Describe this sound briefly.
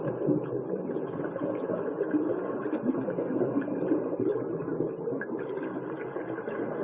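Muffled underwater noise picked up by a waterproof camera's built-in microphone: a steady, dull rumble without any distinct events.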